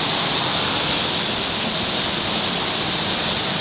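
Steady rushing of running water, a constant hiss with no breaks or changes.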